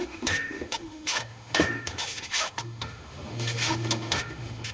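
Metal spatula scraping and clinking against a large metal wok while noodles with cabbage and greens are stir-fried: quick, irregular strokes, a few each second, some with a short metallic ring, over a steady low hum.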